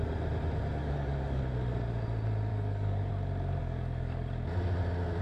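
2017 Suzuki GSX-R 750's inline-four engine running steadily at low revs at low road speed. The pitch rises a little and eases back near the end.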